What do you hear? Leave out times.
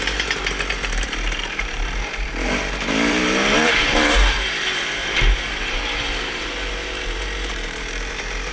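Motocross bike engine revving up and easing off again and again as the bike is ridden along a trail, with a few sharp knocks and wind rumbling on the microphone.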